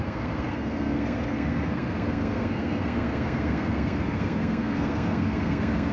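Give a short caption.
British Rail Class 37 diesel locomotive with its English Electric V12 engine running as it passes through the station, the engine hum and wheel noise strongest as it goes by.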